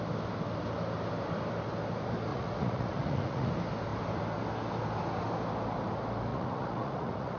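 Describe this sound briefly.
Freight train of tank wagons rolling away along the track: a steady rumble of wheels on rail with a low hum, slowly fading.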